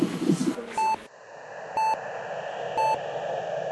cue1-hospital
heart, hospital